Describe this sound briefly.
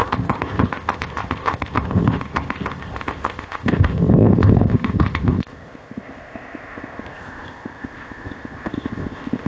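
Hooves of a singlefooting mare beating out a quick, even four-beat rhythm on pavement.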